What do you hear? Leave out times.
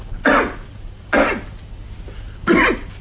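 A man coughing and clearing his throat in three short bursts, the last the loudest.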